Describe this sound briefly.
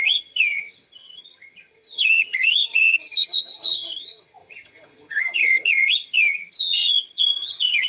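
Oriental magpie-robin singing loudly in four bursts of fast, varied whistled phrases that warble up and down, with short pauses between them.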